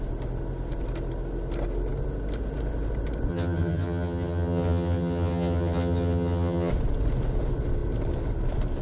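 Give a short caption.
Inside the cabin of a four-wheel-drive vehicle driving along a rough dirt track: a steady low engine and tyre rumble with occasional short knocks and rattles.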